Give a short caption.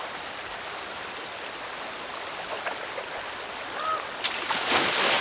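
Fast river water rushing steadily over rocks.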